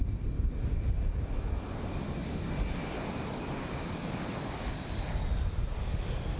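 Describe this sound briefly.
Airbus A400M Atlas's four turboprop engines running as the aircraft flies low on approach.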